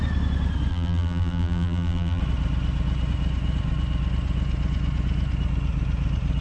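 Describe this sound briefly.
2020 Harley-Davidson Street Bob's Milwaukee-Eight 107 V-twin, fitted with a Miller exhaust, idling just after a start.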